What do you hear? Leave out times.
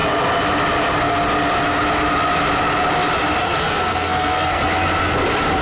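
Soviet-built 81-71 metro train running between stations, heard from inside the car: a steady loud rumble of wheels on rail, with a whine that slowly rises in pitch as the train gathers speed.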